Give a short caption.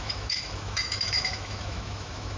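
A spoon clinking and scraping against a small bowl as sauce and water are emptied into a frying pan.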